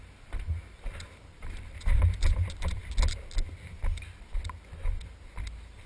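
Wind buffeting a head-mounted camera's microphone in uneven low gusts, with footsteps about twice a second on wooden decking and then concrete.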